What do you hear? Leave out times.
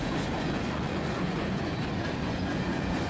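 A train passing close by, its cars rolling past in a steady rumble with clickety-clack.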